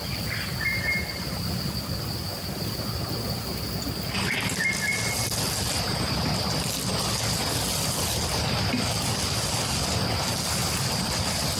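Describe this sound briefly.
Water poured from a small plastic scoop onto garden soil and seedlings in three short spells, over a steady high insect drone, with a few brief high chirps.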